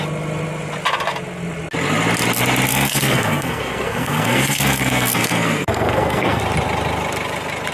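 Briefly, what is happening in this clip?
A car's engine running as its tyre rolls slowly over plastic and rubber toys, with sharp plastic cracks and crunches as they are crushed, and a couple of loud noisy bursts in the later part.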